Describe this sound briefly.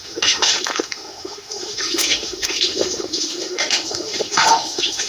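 Wooden spoon stirring thick soup in an aluminium pot with a few sharp knocks, the soup bubbling underneath.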